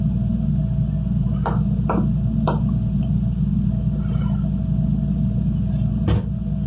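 Steady low background hum with a few short clicks, the loudest near six and a half seconds in; the hum cuts off suddenly near the end.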